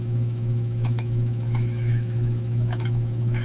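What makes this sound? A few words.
computer mouse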